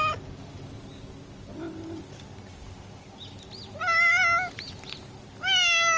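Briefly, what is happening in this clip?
Stray cats yowling during spring courtship: three drawn-out meows.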